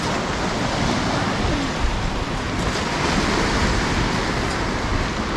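Strong, gusty wind blowing across the microphone over the steady wash of choppy lake water.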